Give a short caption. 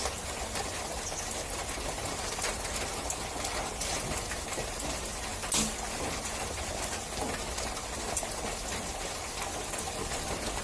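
Steady rain hiss and patter.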